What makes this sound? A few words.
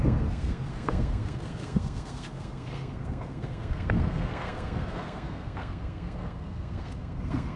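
wind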